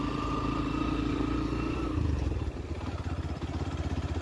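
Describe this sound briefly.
A vehicle engine running while travelling along a road.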